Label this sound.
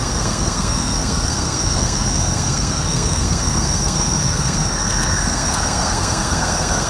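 insects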